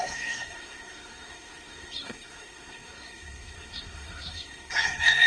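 Chickens calling: a few short, fainter calls, then a rooster crowing loudly about four and a half seconds in.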